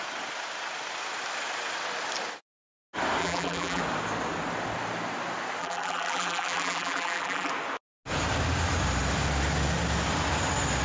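Street traffic noise, broken by two short silences. After the second, a Mansory G-Couture SUV's engine running deep and loud; this is the loudest sound.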